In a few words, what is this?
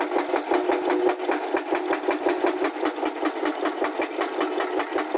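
hydraulic breaker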